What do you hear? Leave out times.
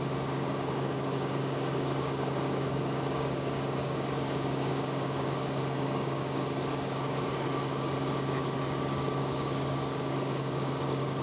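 Robinson R44 helicopter in flight, heard from inside the cabin: its six-cylinder Lycoming piston engine and rotors running steadily, a constant low hum with a few fainter steady tones above it.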